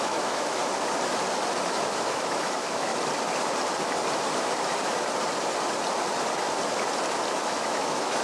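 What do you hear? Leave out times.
A shallow stream running over stones: a steady rush of water.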